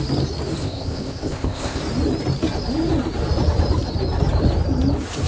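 Racing pigeons cooing, several low coos that rise and fall one after another over a low background rumble.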